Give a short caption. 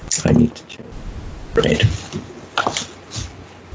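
Scattered clicking at a computer keyboard and mouse, single clicks and small clusters with short gaps between them, while the screen is switched back to the PowerPoint slides.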